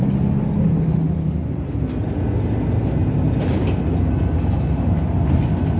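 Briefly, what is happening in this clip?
City bus in motion heard from inside the cabin: steady engine and road rumble.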